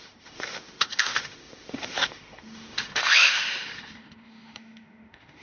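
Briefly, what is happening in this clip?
Tamiya TL-01 radio-controlled car's electric motor and tyres on asphalt in short bursts.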